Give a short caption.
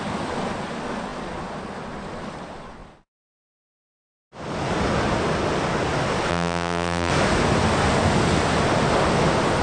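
Small waves washing onto a cobble beach.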